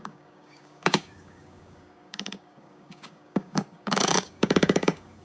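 Powdered baby formula poured from a metal can into a clear plastic container: scattered light taps and clicks of can against plastic, then a louder run of rattling taps and pouring about three and a half seconds in as the upturned can is emptied.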